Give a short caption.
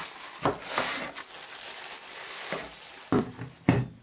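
Cardboard box being opened and unpacked by hand on a workbench: the box and its flaps knocking and sliding, and paper and tissue wrapping rustling, with irregular knocks and thuds throughout as the wrapped alarms are lifted out.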